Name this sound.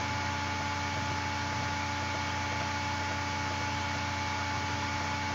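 hum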